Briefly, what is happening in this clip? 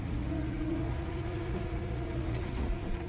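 Backhoe loader's diesel engine revving up and holding high as the front loader bucket of sand is raised, its pitch rising and falling.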